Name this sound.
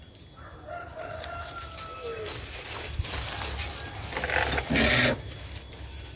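rooster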